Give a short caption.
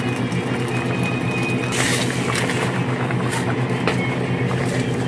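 Steady low mechanical hum in a home kitchen.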